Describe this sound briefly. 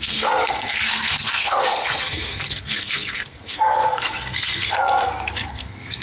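A dog barking several times at irregular intervals, over footsteps crunching through dry fallen leaves.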